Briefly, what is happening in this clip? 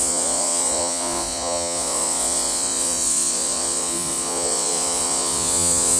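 Electric pressure washer spraying its water jet on the fan setting onto timber decking: a loud, steady hiss of spray over a low hum from the pump.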